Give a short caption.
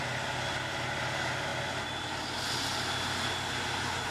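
Heavy mining machinery, a giant wheel loader working with a haul truck, running with a steady loud engine drone.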